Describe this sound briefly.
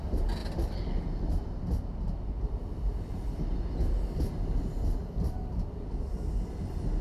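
InterCity 125 high-speed train approaching and running past along the platform line.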